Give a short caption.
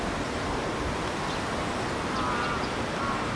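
Steady outdoor ambience of wind and rustling reeds.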